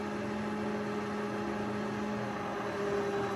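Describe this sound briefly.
Electric blender switched on and running steadily, whipping yogurt, water and salt into frothy ayran; its motor hum shifts slightly in pitch a few times as it works through the mix.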